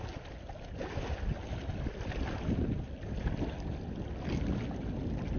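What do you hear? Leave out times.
Wind buffeting the microphone: a gusty low rumble, with a faint wash of hiss above it.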